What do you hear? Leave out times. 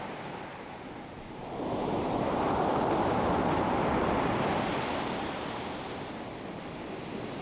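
Ocean surf breaking on a beach.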